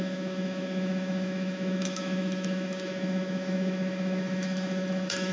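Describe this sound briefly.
Steady electrical hum with a few sparse clicks of computer keys being typed.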